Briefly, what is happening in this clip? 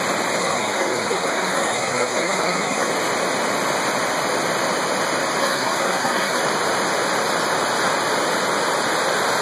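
Waterfall and rapids rushing over rock: a steady, unbroken rush of white water.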